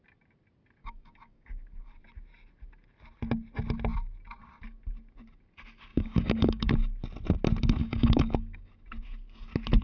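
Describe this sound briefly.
European badger nosing and rubbing against the camera, its fur and snout scraping and bumping the housing in irregular bursts of rustling and knocking with quiet gaps between.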